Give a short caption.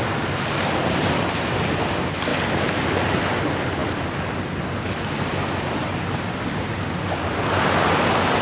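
Small waves washing onto a sandy beach.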